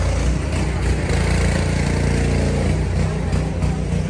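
A motor vehicle engine running steadily, a low even hum under street noise.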